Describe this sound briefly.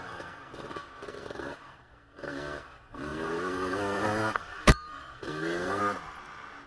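1988 Honda TRX250R's two-stroke single-cylinder engine being ridden, revving up and falling back again and again with quieter stretches off the throttle.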